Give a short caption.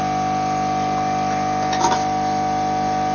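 A steady electrical hum made of several fixed tones.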